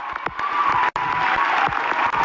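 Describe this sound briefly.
Large crowd applauding.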